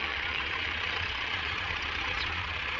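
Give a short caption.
Massey Ferguson 385 tractor's diesel engine running steadily as it pulls a chisel cultivator through the soil.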